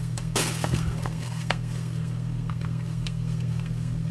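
A few faint clicks and light rustling, mostly in the first two seconds, as a USB charging cable is handled and plugged into a smartphone, over a steady low hum.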